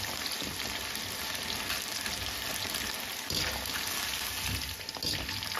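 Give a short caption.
Tapioca-starch-coated tilapia pieces deep-frying in a wok of hot oil.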